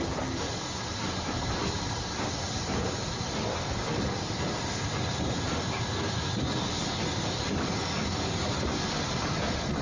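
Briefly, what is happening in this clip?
Steam locomotive pulling away from a station.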